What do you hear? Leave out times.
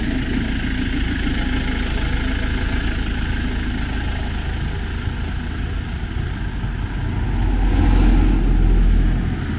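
Car on the village road.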